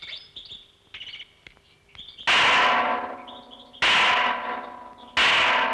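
A large temple bell struck three times, about a second and a half apart, each strike ringing out and fading. Birds chirp faintly in the first two seconds before the first strike.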